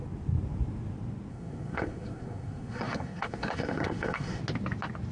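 A run of sharp clicks, about three a second, starting about three seconds in, after a single click about two seconds in.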